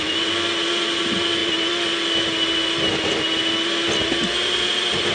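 Electric hand mixer running steadily with a constant whine, its beaters creaming butter, sugar, molasses and egg in a glass bowl.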